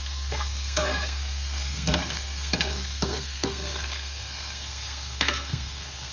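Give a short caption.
Ground beef, onion, peppers and carrots sizzling in a cast-iron skillet, with a steady hiss, while a metal spoon stirs them with irregular scrapes and taps against the pan.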